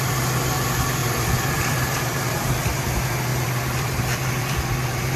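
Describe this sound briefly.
Toyota pickup's engine idling steadily, a constant low hum and rumble.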